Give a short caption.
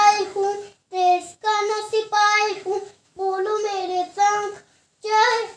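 A young boy singing unaccompanied, in phrases of held notes with brief pauses for breath between them.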